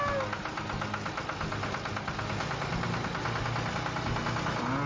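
Tractor engine chugging with a fast, even knock. A short pitched call sounds at the start and a rising one near the end.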